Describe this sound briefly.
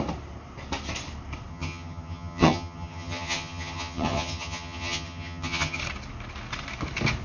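Plastic clothes hangers clicking and clattering as a bundle is handled and pulled from a cardboard box. There are scattered knocks throughout.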